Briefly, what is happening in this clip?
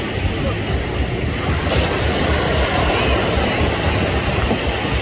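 Small sea waves breaking and washing in at the shoreline, a steady surf noise with wind on the microphone.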